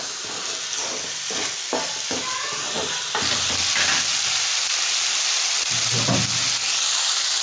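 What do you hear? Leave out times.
Minced chicken sizzling in a metal pan while a wooden spatula stirs in freshly added spice powders, with repeated scrapes and knocks against the pan.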